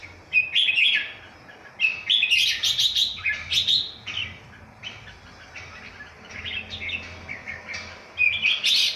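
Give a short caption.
Red-whiskered bulbul singing.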